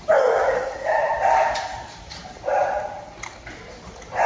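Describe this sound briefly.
Basset Hound howling in several drawn-out calls with short pauses between them.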